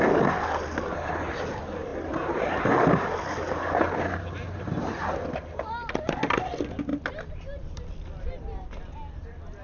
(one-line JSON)
{"title": "Berlin, Gleisdreieck", "date": "2011-11-12 13:15:00", "description": "skaters excercising. the huge and fascinating area at Gleisdreieck is slowly developed into a park.", "latitude": "52.50", "longitude": "13.37", "altitude": "39", "timezone": "Europe/Berlin"}